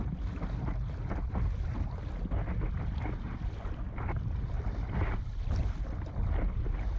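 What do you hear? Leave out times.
Wind rumbling on the microphone, with choppy water slapping and splashing against the nose of a stand-up paddleboard at irregular moments as it is paddled along.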